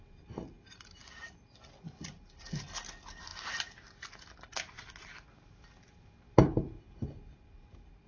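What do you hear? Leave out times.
A drinks bottle handled in the hands at close range. There are scattered taps and crinkles.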